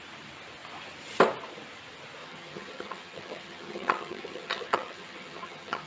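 Metal engine parts clinking and knocking against an aluminium scooter crankcase half as the crankshaft and connecting rod are fitted by hand: one sharp clank about a second in, then a scatter of lighter clinks, strongest around three and a half to four and a half seconds in.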